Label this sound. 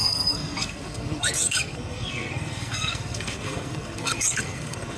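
monkey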